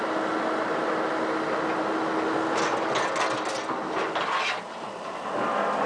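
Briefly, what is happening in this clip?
Komatsu PC78MR-6 compact excavator working: the diesel engine and hydraulics run with a steady hum, broken by several bursts of scraping and knocking from the digging bucket.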